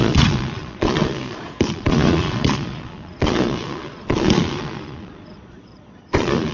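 Fireworks going off: a string of sharp bangs, each followed by a fading echo. A lull of about a second is followed by a quick cluster of bangs near the end.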